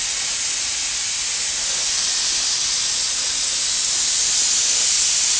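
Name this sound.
hiss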